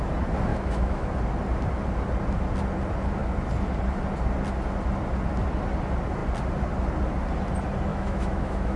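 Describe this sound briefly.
Steady cabin noise of a Boeing 777-200ER at cruise altitude: the constant rush of airflow and engines heard from inside the cabin, with a low hum underneath.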